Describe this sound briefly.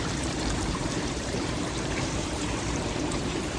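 Water spilling over the rim of a stone urn fountain into a shallow pool, a steady trickle.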